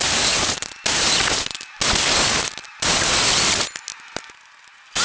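Black & Decker circular saw cutting through a pine board, in several short bursts of about a second each. About five seconds in, a table saw starts running with a steady high whine.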